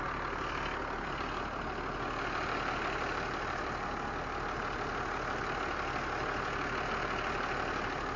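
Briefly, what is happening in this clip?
Combine harvester running.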